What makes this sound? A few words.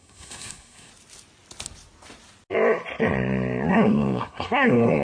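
dog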